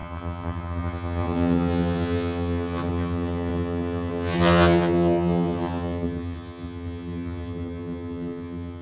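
Porsche Cayman GT4 (981) with a 4.5-litre flat-six, exhaust valves open, being revved while standing. The engine note builds from about a second in, peaks sharply around the middle, falls away in pitch, then rises again more gently before the end.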